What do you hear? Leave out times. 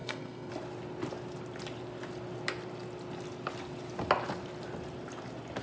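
Wooden spatula stirring and folding raw chicken wings in marinade in a plastic mixing bowl.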